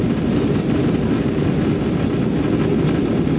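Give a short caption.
Steady low rumble of a jet airliner's cabin in flight, engine and airflow noise heard from a window seat on descent.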